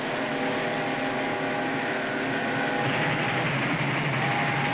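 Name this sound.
train whistle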